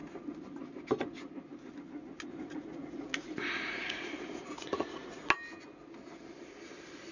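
A thin brass sheet and a wooden block being handled in a small sheet-metal bending jig: scattered light metallic clicks and knocks, a brief scraping rub about halfway through, and one sharper click a little later, over a steady low hum.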